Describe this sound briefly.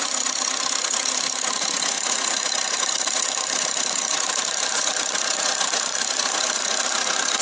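Vintage Fordson tractor's four-cylinder engine running steadily under load, pulling a plough up a slope, growing louder as the tractor comes closer. It is going well.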